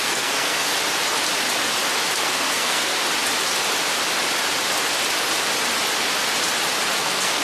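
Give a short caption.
Steady rain falling on a forest, an even, dense hiss with a few individual drops ticking out now and then.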